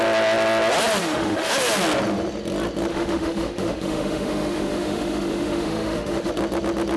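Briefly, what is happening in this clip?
BMW PR12 production racer's four-cylinder superbike engine idling on the paddock stand through its Remus full exhaust system.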